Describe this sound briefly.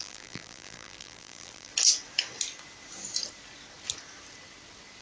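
Scattered small clicks and mouth smacks close to the microphone as the children suck on sour hard candy.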